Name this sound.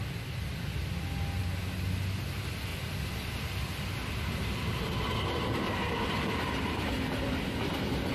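train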